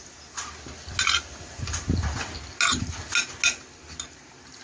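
A metal spoon clinking and scraping against a ceramic plate while scooping rice and curry, with about five sharp clinks and soft chewing between them.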